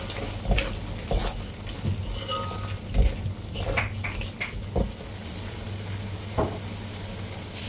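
Flat metal spatula stirring thick drumstick curry in a steel kadai: irregular scrapes and knocks against the pan over the low sizzle of the simmering gravy, with a steady low hum underneath.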